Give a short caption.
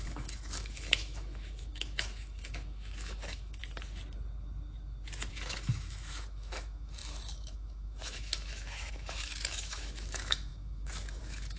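Clear PET tape crinkling and rustling as it is unrolled and handled, with scattered sharp snips of small scissors cutting pieces from it.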